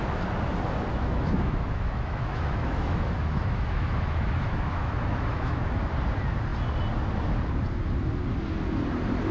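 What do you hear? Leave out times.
Steady road traffic on a busy city boulevard: cars and buses running past with a continuous low rumble.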